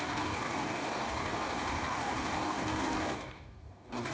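Brother overlock (serger) machine running at speed, overlocking the edge of a pant front. It stops briefly about three and a half seconds in, then starts again near the end.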